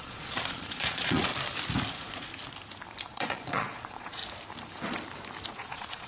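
Scattered knocks and crinkling over a light hiss while an instant ramen noodle block cooks in a pot of boiling water: handling of the pot and the noodle packaging, about eight short knocks spread irregularly through.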